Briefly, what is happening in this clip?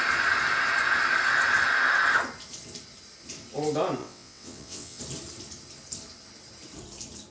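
Breville Oracle Touch's steam wand automatically frothing milk in a stainless jug.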